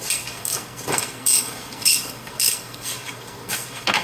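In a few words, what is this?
ratchet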